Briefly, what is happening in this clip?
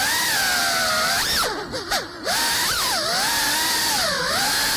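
FPV quadcopter's motors whining, the pitch swooping up and down as the throttle changes.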